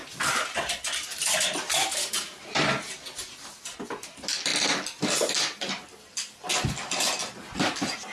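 Picture books being picked up off a wooden floor and set on a wall shelf: a run of irregular knocks, taps and rustles, with a sharp knock at the very start and another near the end.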